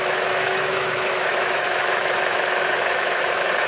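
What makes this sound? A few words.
car engine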